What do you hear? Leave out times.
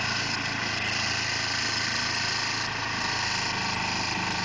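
Carlton SP4012 stump grinder's engine running steadily while its cutter wheel grinds into a stump.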